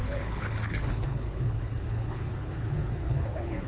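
Motorcycle engine running steadily at low speed, a continuous low rumble with road and wind noise, heard from the rider's seat.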